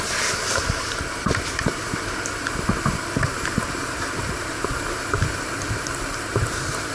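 Handling noise from a handheld camera being moved: scattered soft knocks and clicks over a steady low hiss, the sharpest knock about one and a half seconds in.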